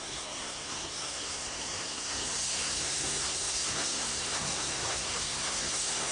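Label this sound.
steam locomotive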